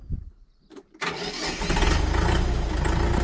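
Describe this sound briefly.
A few knocks as someone climbs aboard.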